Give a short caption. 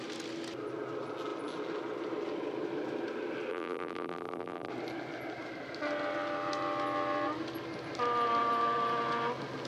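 Dapol Class 73 model locomotive's DCC sound decoder, playing a Legomanbiffo sound file through an EM1 speaker.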